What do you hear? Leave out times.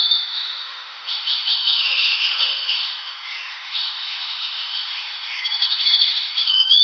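High, twittering bird-like chirps and trills, coming and going in short spells.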